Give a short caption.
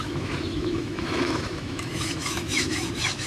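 Steel cleaver blade sharpened on a whetstone.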